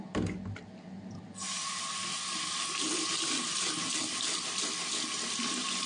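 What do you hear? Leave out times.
A string of short shaking strokes and one louder knock as cleaning powder is shaken from a cardboard box onto a shoe sole.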